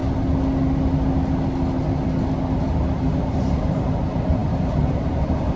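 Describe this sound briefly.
TriMet MAX light rail train running, heard from inside the car: a steady rumble with a low motor whine that slowly shifts in pitch as the speed changes.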